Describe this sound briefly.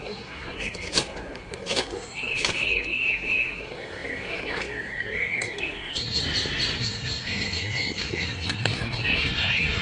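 Woodland birdsong: several birds chirping and singing in short repeated phrases.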